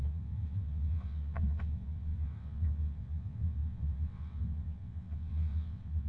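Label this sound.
car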